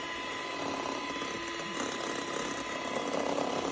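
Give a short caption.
Small electric hand mixer running steadily, its beaters whipping egg whites in a stainless steel bowl until they firm up for meringue: an even motor whine.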